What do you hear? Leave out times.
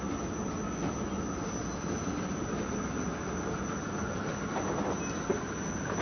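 Escalator running.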